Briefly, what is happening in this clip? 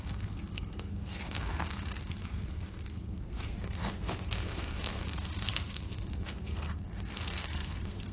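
Crunchy bingsu slime, a clear glue base packed with small plastic bingsu beads, being squeezed, kneaded and stretched by hand.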